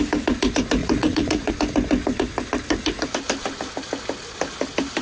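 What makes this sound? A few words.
fork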